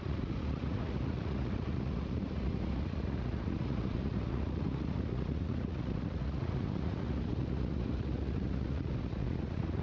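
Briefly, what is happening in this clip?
Steady rush of riding wind on the microphone of a Yamaha Tracer 7 motorcycle under way, mixed with its 689 cc parallel-twin engine running, a deep even noise with no sudden changes.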